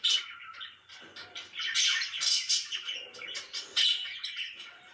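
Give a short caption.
Several caged budgerigars chirping and chattering together, a busy, unbroken stream of quick, high calls with sharper squeaks scattered through it.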